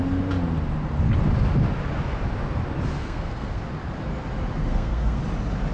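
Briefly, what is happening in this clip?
City street traffic at an intersection.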